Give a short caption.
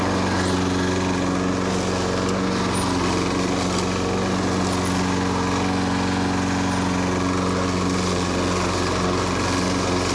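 Self-propelled Toro Personal Pace lawn mower's Briggs & Stratton 190cc single-cylinder engine running steadily at constant speed while mowing, with no change in pitch.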